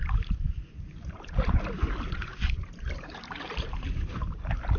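Kayak paddle strokes: the blades dipping and splashing in calm water, with water dripping off them, in an irregular rhythm.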